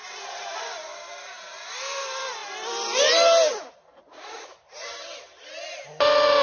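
FPV quadcopter's brushless motors (RCX 2208 2300kv on 6-inch props) whining, heard from the drone's onboard camera, the pitch rising and falling with the throttle. About three seconds in a loud burst climbs and then falls in pitch; the sound drops almost away between short bursts, then jumps suddenly to a loud steady whine near the end.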